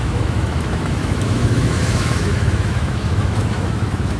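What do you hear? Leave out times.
Steady low rumble of city street traffic, the hum of motorbikes and cars.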